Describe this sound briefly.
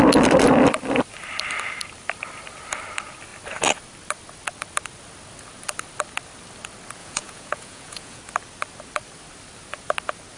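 Muffled, steady rolling rumble of a road bike on a wet road, heard from a camera sealed in a waterproof case, with many sharp ticks of raindrops and vibration on the case.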